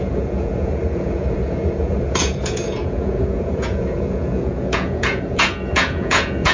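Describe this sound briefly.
Blows struck on a red-hot steel spatula clamped in a vise, bending it behind the blade. A few single strikes come first.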